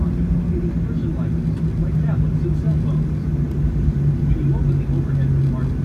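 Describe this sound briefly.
Boeing 737-900 cabin noise during the landing rollout.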